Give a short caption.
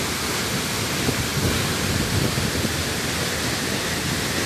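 Waterfall plunging from a cliff into a shallow pool: a steady rush of falling and churning water.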